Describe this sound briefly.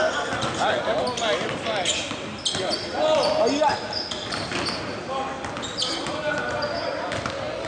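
Basketball bouncing on a hardwood gym floor with the short sharp strikes of play, under voices of players and spectators, echoing in a large gym.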